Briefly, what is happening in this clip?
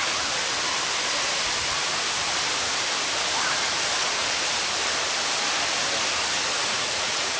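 Steady rush of flowing, falling water, with a few brief faint voices in the distance.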